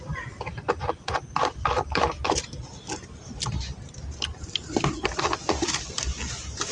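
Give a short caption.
Plastic packaging being handled and a plastic container being closed: a run of small crinkles, rustles and clicks.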